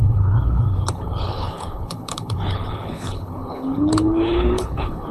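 Low street rumble with several sharp clicks and a short whine that rises in pitch about four seconds in.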